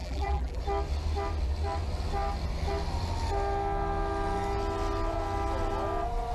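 School bus air horn honking in short blasts about twice a second, then held in one long multi-tone blast of nearly three seconds. Underneath is the heavy, steady rumble of the bus engine heard from inside the cab.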